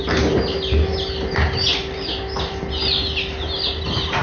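A brooder full of young Brahma chicks peeping: rapid, high, downward-sliding cheeps, several a second, over a steady low hum.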